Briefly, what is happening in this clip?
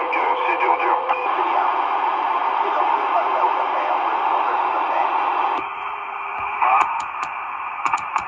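Marko CB-747 CB radio's speaker giving out narrow-band static hiss with faint, garbled distant speech as the set is stepped across channels.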